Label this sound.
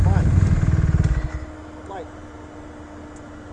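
ATV engine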